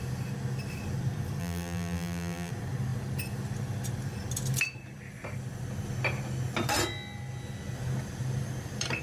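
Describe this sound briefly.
Metal kitchen utensils clinking a few separate times over a steady low hum.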